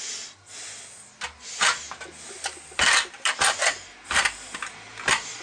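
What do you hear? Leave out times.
Hands breading a bacon-wrapped cutlet in stainless steel trays.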